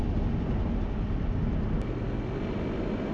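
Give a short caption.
Steady low rumble of a vehicle driving, engine and road noise running on without a break.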